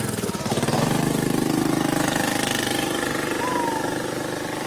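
An engine running in the background, swelling about a second in and then fading away.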